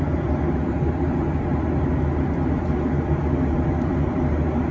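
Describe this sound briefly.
Steady cabin roar of a Boeing 737-800 in flight, heard inside the cabin: the hum of its CFM56-7B engines mixed with the rush of air along the fuselage. There are a few faint clicks.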